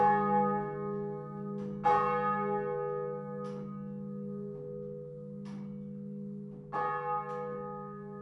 essen, old catholic church, bells
The new bells of the old catholic church also known as Friedenskirche recorded directly in the bell tower.
Projekt - Klangpromenade Essen - topographic field recordings and social ambiences